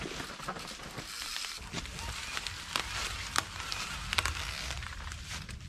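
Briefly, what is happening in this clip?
Dry fallen leaves crackling and rustling under a mountain bike's tyres, with scattered sharp clicks and knocks as the bike is ridden over roots and rocks.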